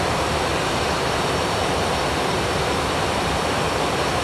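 Steady rushing cabin noise on the flight deck of an Airbus A321 in descent, the air noise of the aircraft in flight, with no change in level throughout.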